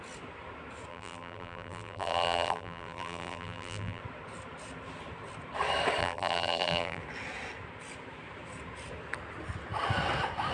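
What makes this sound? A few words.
gear motor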